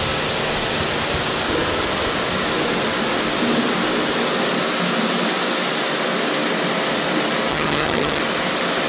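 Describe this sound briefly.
Hot-water system machinery running with a steady hum of several tones.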